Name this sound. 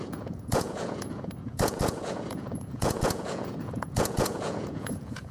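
rifle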